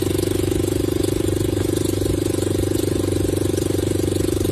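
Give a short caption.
Motorcycle engine running while riding over a rough dirt road.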